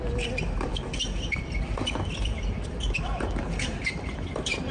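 Tennis ball bounced on the hard court, then struck hard by the racket on a serve about two seconds in, followed by further sharp racket hits of the rally near the end.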